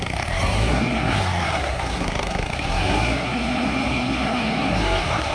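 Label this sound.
tractor engine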